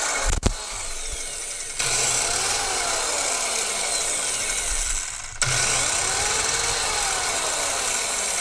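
TackLife 5.8-amp compact circular saw, with a 4-3/4-inch 24-tooth wood blade fitted, running free in the air with no load: a steady, loud motor and blade whine, dipping briefly a couple of times.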